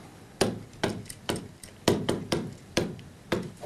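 Stylus tapping and clicking against a touchscreen display while a word is hand-written on it: about ten short, light clicks at irregular intervals.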